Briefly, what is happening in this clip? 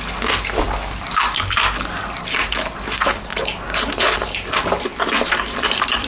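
Close-miked eating: crisp crunches of food being bitten and chewed.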